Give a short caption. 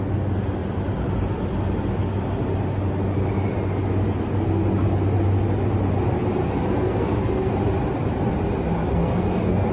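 JR East E235-series Yamanote Line electric train.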